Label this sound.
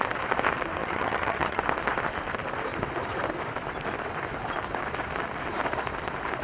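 rain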